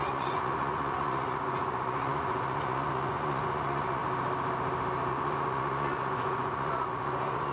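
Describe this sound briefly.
A ferry's engine running with a steady drone, heard from on board. It holds the same pitch and level throughout.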